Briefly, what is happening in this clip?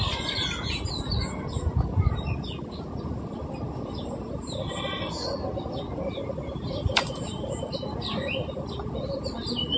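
Small birds chirping and twittering in repeated short runs over a low outdoor background.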